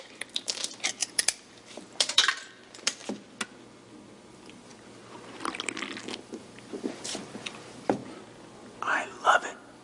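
Drink cans being handled: a sharp click right at the start, a run of small clicks and knocks over the next few seconds, then soft drinking sounds around the middle. Two short voice-like sounds come near the end.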